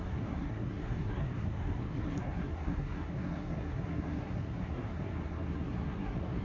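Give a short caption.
Cabin sound of a Fiat Tipo's 1.4 FIRE four-cylinder petrol engine cruising steadily at 90 km/h on cruise control, about 2,000 rpm: a low, even engine drone under tyre and road noise from winter tyres.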